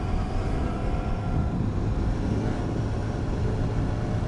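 Sport motorcycle engine running at a steady speed while riding, mixed with wind noise on the helmet-mounted microphone.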